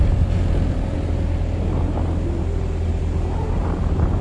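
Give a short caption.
Steady wind rush on the microphone over the running engine of a Honda Genio automatic scooter, heard while riding it.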